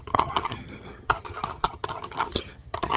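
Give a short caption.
Speed tapping with the fingertips close to the microphone: a fast, dense patter of taps that stops briefly several times.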